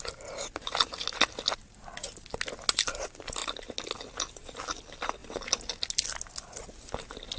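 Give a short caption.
Close-up wet chewing and mouth smacks of a person eating soft-boiled eggs in spicy sauce, with many short irregular clicks, and sips of sauce from a wooden spoon.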